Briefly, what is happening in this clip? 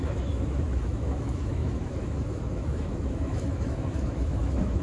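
Steady low rumble from a running escalator in an underground metro station, with the station's hum mixed in.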